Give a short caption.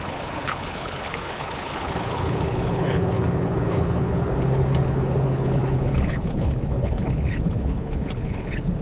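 Pickup truck driving on the road, heard from inside the cab.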